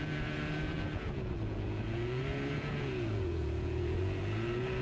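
Outboard motor running on a boat: its note holds steady for about a second, then drops and rises unevenly, as with changing throttle or surging.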